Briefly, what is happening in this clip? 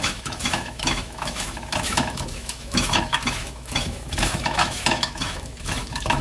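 Slotted spatula stirring and scraping fried chicken pieces through thick, sticky sauce in a nonstick frying pan, in repeated uneven strokes, while the sauce sizzles over low heat.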